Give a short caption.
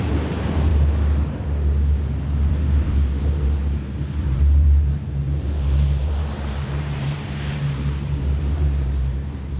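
Lockheed C-130 Hercules's four turboprop engines and propellers running as the aircraft taxis: a steady low propeller drone under a rushing noise that swells several times.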